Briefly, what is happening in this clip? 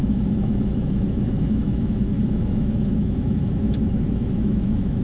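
Diamond DA40 single-engine light aircraft's piston engine and propeller running at low taxi power, a steady, even rumble heard inside the cabin.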